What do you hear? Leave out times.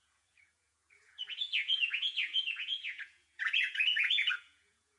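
Small songbird singing three short bursts of rapid chattering notes.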